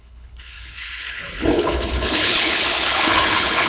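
Wall-mounted flush-valve toilet flushing: a hiss builds from about half a second in, then a loud rush of water starts about one and a half seconds in and keeps going.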